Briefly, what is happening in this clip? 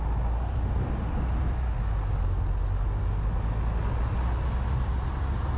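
A car driving along a residential road: a steady low rumble of engine and road noise.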